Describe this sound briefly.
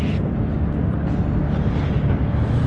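Steady low engine rumble of a motor vehicle.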